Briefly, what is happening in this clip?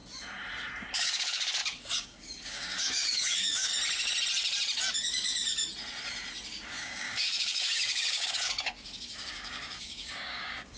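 Hand-fed baby birds begging loudly for formula.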